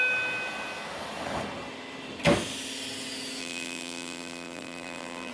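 Subway train door chime, two notes ringing out and fading over about a second, then the doors closing with a single sharp thud about two and a half seconds in. A steady low hum of the stationary car follows.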